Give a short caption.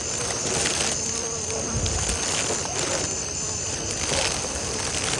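Field insects chirping steadily in a high, continuous trill, with a few soft low thumps.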